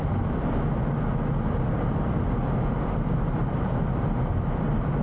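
Steady cockpit noise of a MiG-29 in flight, the twin turbofans and airflow rushing as the jet accelerates near Mach 0.9. A single sharp click comes just after the start.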